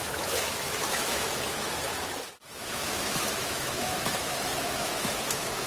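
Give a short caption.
Swollen, fast-flowing river rushing steadily.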